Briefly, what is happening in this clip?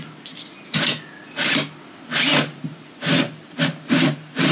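Cordless drill run in about ten short trigger bursts, boring a pilot hole up through a GRP hatch cover into its new teak deck. The pulsing is how the bit is kept from going further than just piercing the teak, so the hole can be finished from the teak side.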